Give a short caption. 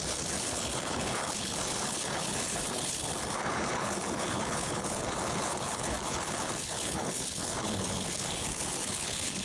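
Oxy-acetylene torch flame hissing steadily as it heats copper pipe red-hot.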